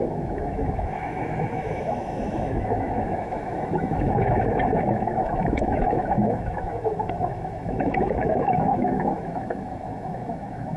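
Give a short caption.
Scuba diver breathing through a regulator underwater: a short hiss on the inhale.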